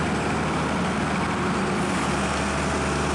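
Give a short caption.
Diesel engine of a 2001 Hyundai R220LC-3 crawler excavator idling steadily with a constant low hum.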